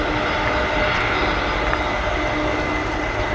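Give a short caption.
Boeing 767 jet engines running steadily at low power as the airliner taxis: an even rumble with a few faint, held whining tones.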